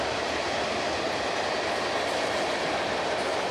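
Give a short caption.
Freight train cars rolling past, their wheels clacking steadily over the rail joints.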